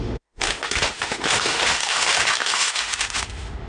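A short dead gap, then about three seconds of dense crinkling, crackling noise with many small clicks, fading out before the end.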